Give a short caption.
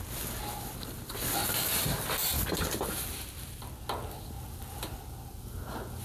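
Hands working on the TV's internal boards and cables.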